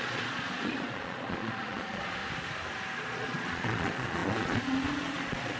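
Model train set running steadily on its track, a continuous even running noise.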